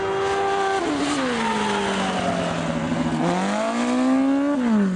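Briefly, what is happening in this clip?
Formula-style open-wheel race car's engine driven hard on an autocross course.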